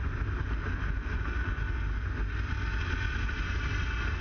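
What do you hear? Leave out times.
Heavy wind rush on the microphone of a hang glider in flight, with the steady whine of the glider's harness-mounted electric propeller motor.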